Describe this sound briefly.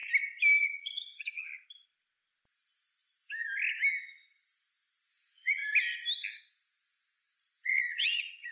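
Northern mockingbird singing.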